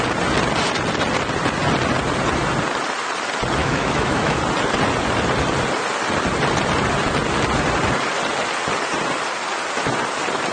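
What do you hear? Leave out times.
Heavy wind rushing over the microphone of a camera mounted on a moving motorcycle. It is a loud, steady rush, and its low rumble drops away briefly several times.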